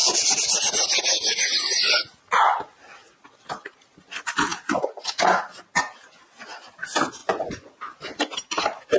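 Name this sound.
sanding block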